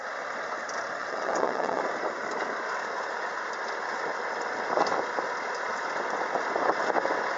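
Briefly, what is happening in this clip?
Kubota tractor running with its rear rotary tiller, converted to cut along a levee, churning through soil.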